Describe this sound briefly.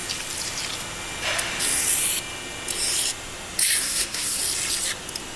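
An aerosol can of foaming cleaner is sprayed onto a bare engine block in several short hissing bursts.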